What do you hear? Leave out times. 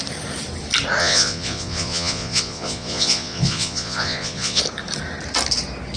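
A child chewing and biting a piece of soft, chewy Airheads taffy candy close to the microphone: quiet, irregular mouth clicks and smacks.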